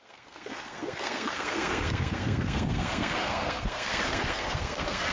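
Small waves washing onto a sandy shore, with wind buffeting the microphone in uneven gusts. The sound fades in over the first second.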